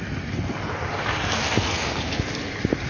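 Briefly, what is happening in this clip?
Wind buffeting the microphone outdoors: a steady low rumbling rush.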